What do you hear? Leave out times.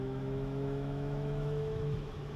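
2006 BMW Z4 M's S54 inline-six with a muffler delete, heard from inside the cabin while lapping a track. The revs climb and fall again and again.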